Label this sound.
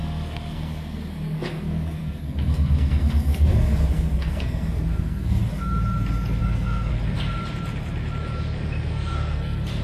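telehandler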